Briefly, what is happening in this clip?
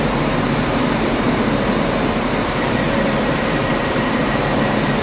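Passenger trains running at the platforms.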